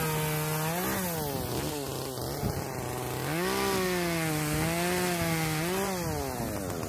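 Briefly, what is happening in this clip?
Poulan 33cc two-stroke chainsaw running at full throttle while cutting through a log. Its pitch sags and climbs back several times as the chain works in the cut.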